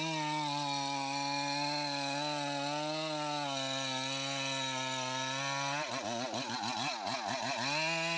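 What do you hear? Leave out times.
Two-stroke petrol chainsaw running at high revs while cutting into the base of a standing tree trunk. The engine pitch stays steady under load, dipping briefly a few times.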